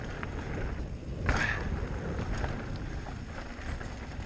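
Wind buffeting the camera microphone over the rumble of an e-bike's tyres rolling down a dirt trail, with a sharp knock about one and a half seconds in, as the bike hits a bump.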